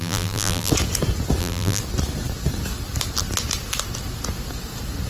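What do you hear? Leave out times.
Standard grey chinchilla crunching a dry treat held in its front paws: irregular crisp crunching clicks.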